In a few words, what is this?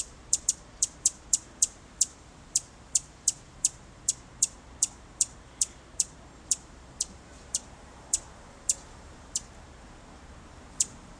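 hummingbird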